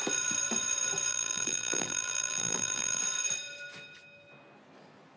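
School bell ringing steadily for about four seconds, then dying away as the ring fades.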